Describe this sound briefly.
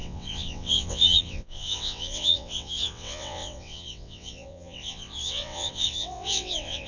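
A flock of ducklings peeping constantly, a dense high-pitched chirping.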